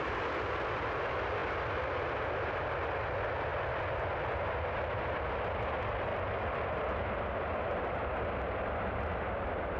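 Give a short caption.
Airbus A330's Rolls-Royce Trent jet engines on the landing roll in reverse thrust.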